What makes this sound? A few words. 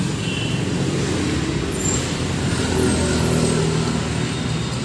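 traffic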